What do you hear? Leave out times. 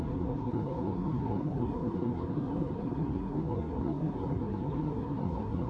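Steady jet-airliner cabin noise in cruise, heard inside the cabin of an Airbus A320-family jet: an even rumbling drone of engines and airflow with a steady hum on top, unchanging throughout.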